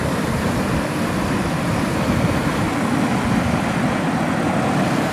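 Steady rush of river water pouring over a low concrete weir.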